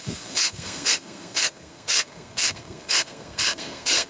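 A person doing rapid yogic breathing: short, sharp, forceful exhales through the nose, driven by the diaphragm pulling in and out. The puffs come at an even pace of about two a second.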